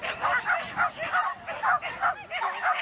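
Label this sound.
dog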